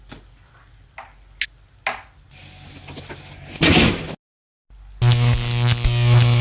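A few soft handling clicks, then a loud thump about four seconds in and a moment of silence. From about five seconds a loud electrical buzz sets in, a steady hum with crackling static over it.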